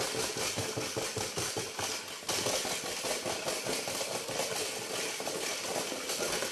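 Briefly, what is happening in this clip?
Homemade cardboard washing machine running, its drum spinning with loose objects knocking and rattling inside.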